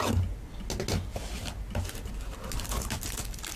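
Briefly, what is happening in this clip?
Trading cards being handled and set down, with scattered light clicks and taps.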